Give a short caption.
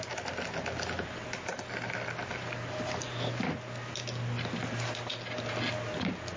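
Hand tool screwing engine-mount bolts into a kart engine: a run of small, light clicks and taps.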